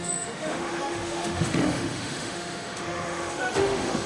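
Hydraulic metal-chip briquetting press running: a steady hum from its hydraulic power unit, with sharp metallic knocks as the ram presses and the briquettes are pushed out. There is a knock about two seconds in and a louder one just before the end.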